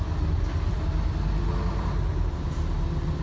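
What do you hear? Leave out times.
Scania N230UD double-decker bus's five-cylinder diesel engine running under way, heard from inside the bus as a deep rumble.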